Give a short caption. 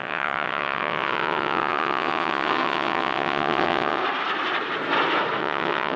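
Aermacchi MB-339 jet trainer's single turbojet flying past overhead during aerobatics.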